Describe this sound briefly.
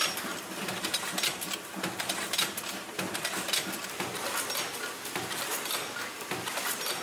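Bolt-making machines running with a constant metallic clatter, as small steel bolts clink and rattle onto one another and into steel trays and chutes. The clicks come thick and fast throughout.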